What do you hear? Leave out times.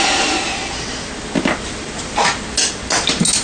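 A plastic filament spool being handled on its 3D-printed spool holder: a string of light clicks and knocks.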